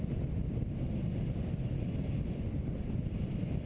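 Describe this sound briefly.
Airflow buffeting the camera microphone during a paraglider flight: a steady, heavy low rush of wind.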